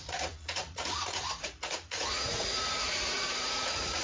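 A handheld power drill running steadily for about two seconds, drilling into the wall to hang a shelf. Before it starts there are a few light knocks and clicks.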